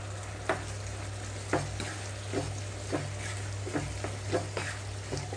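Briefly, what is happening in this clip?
A wooden spatula stirs bottle gourd curry in a nonstick kadai, knocking and scraping against the pan, over a low sizzle.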